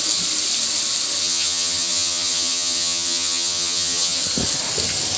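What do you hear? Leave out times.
Garden hose spraying water steadily onto a gas grill, the water splashing and running off its lid and control panel.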